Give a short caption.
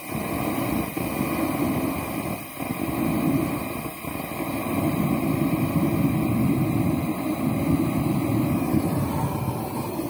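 Low, rumbling sound from a speaker driven by a 4-channel car audio amplifier's channel set to low-pass filter.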